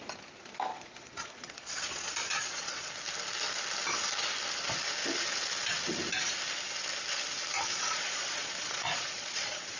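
Slotted steel spatula scraping and knocking against a stainless steel pan as chopped okra and tomatoes are stirred with spices, with a sizzle of frying in a little oil that grows louder about one and a half seconds in. Sharp clinks of the spatula on the pan come every second or two.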